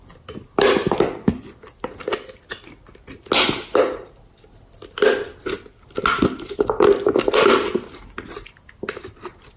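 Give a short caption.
Soft plastic bottle of clear glitter slime being squeezed, pouring slime into a glass dish of slime.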